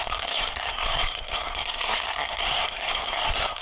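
The two plastic turbine wheels of a Polaris Atlas XT suction pool cleaner, spun by hand out of the water, giving a steady, rapid clatter of fine ratcheting clicks.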